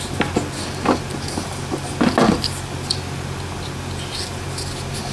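Small handling noises as electrical wires are threaded through heat-shrink tubing: a few soft clicks and taps, the sharpest about two and a half seconds in, over a faint steady low hum.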